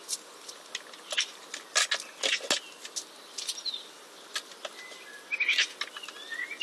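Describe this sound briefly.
A hen pecking at a cob of sweet corn in a hanging wire treat holder: irregular sharp clicks and taps, a few louder than the rest. Faint short chirps come in here and there.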